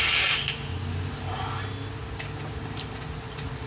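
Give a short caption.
A person vaping on a rebuildable dripping atomizer: long airy exhales of vapour.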